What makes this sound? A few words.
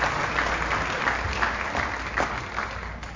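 applause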